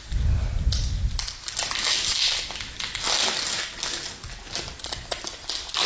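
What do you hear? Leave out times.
Foil wrapper of an Upper Deck hockey card pack crinkling and tearing as it is opened by hand, in faint irregular crackles with a few louder ones.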